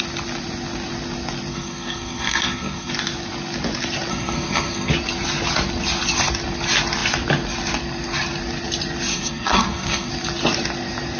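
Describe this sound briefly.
Crepe batter sizzling faintly in a hot nonstick frying pan, a soft steady crackle with scattered small pops.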